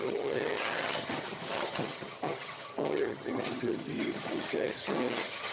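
Cardboard box and packaging being handled: rustling and scraping of the flaps, with a sharp thump at the start and another about three seconds in. Low, wavering voice-like sounds come in between, around the middle and again near five seconds.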